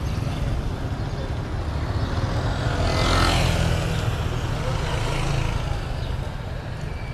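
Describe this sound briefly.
A road vehicle passing close.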